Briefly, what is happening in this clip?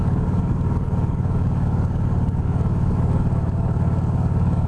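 Motorcycle engine running steadily at a slow, even cruise, with a constant low hum and road and wind noise.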